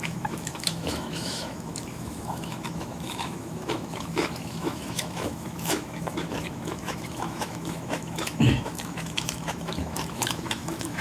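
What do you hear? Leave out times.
Two people eating chicken biryani with their hands: chewing and biting mouth sounds with many small sharp clicks and taps of fingers and rice on steel plates, over a faint steady low hum.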